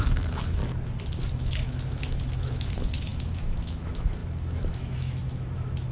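Metal foil tape crackling and crinkling as it is peeled off an engine block's deck, with many small ticks that thin out toward the end, over a steady low hum.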